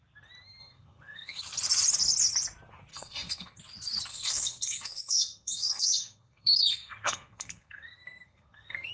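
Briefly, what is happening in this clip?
Infant macaque screaming and squeaking over and over in high, shrill calls.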